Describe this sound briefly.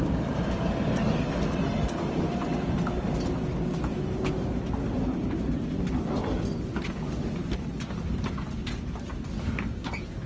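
Crowd of commuters on the move in a subway station.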